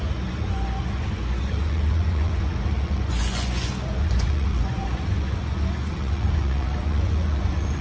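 Steady low background rumble with a short hiss about three and a half seconds in.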